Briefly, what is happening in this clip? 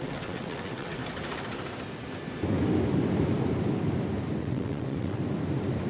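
Steady rushing noise of a C-17 Globemaster III's engines and air systems heard from inside the aircraft, changing abruptly at cuts.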